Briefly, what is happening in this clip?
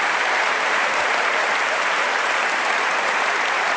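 Large theatre audience applauding, a steady dense clapping.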